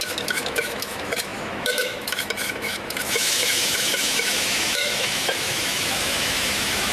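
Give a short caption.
Sliced green hog plums being tossed and stirred with spices in a steel tin. First a rapid run of clicks and taps.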